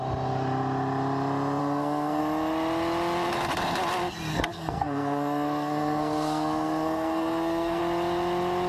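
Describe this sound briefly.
Ferrari F40's twin-turbo V8, breathing through a Tubi Style exhaust, driven hard on track.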